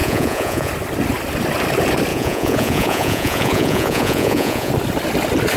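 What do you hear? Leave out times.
Wind buffeting the microphone over water rushing and splashing along the hull of a small sailboat under way in choppy sea.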